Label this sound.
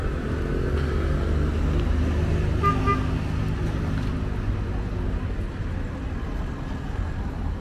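car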